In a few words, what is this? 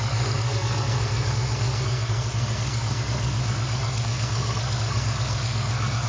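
truck engine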